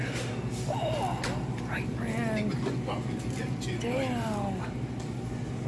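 Steady low hum of refrigerated display cases, with indistinct voices talking over it.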